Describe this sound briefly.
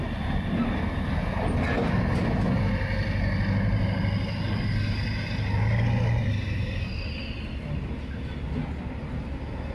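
Heavy military truck towing a loaded low-loader trailer drives past.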